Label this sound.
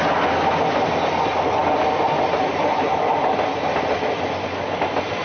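steam train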